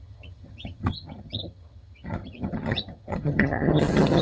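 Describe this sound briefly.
Newly hatching chicken chick giving a few short, high peeps, among scattered taps and knocks.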